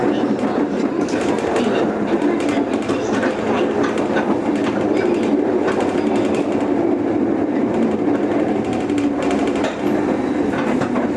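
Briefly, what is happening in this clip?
JR 103-series electric train running, heard from inside the car: a steady rumble of wheels and motors with scattered clacks of the wheels over the track.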